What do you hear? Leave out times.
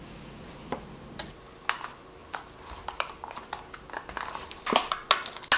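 A knife sawing through a crusty whole-wheat loaf on a wooden cutting board in quick back-and-forth strokes, in two long bouts with a pause between.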